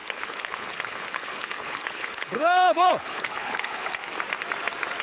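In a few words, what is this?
audience applause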